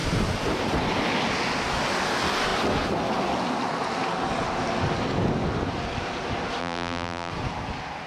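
River in spate: fast, swollen floodwater rushing past, with wind buffeting the microphone.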